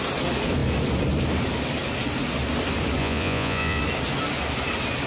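Heavy rain pouring steadily in a thunderstorm, with a low rumble swelling about half a second in.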